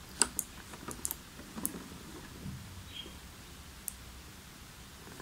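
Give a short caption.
Clear hard-plastic box being handled and turned over: scattered sharp plastic clicks and taps.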